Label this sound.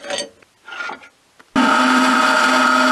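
bandsaw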